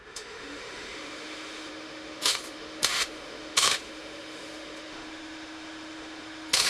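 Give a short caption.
A few sharp clicks as a bar clamp is adjusted.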